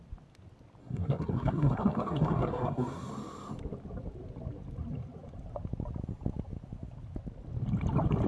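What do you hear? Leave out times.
A scuba diver breathing through a regulator underwater.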